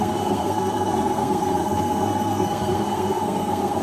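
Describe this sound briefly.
Beko front-loading washing machine running.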